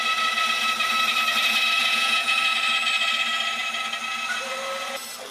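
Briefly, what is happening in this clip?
Band saw cutting through a block of pallet wood, loud with a high ringing whine.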